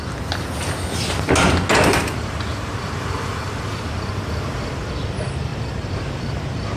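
A building's back door swinging shut: two loud knocks about half a second apart, ringing briefly, over a steady low hum.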